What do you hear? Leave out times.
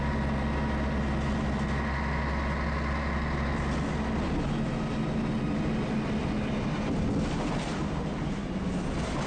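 Scania L113CRL bus under way, heard from above its rear-mounted 11-litre six-cylinder turbo diesel: a steady engine drone whose note changes a few times, with a high whine that comes and goes. Brief knocks and rattles from the bus's loose body panels occur now and then.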